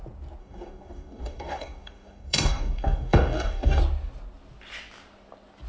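A portable bandsaw being taken off its mount by hand: knocks, clunks and scraping of the saw and its parts, loudest in two sharp knocks about two and a half seconds in.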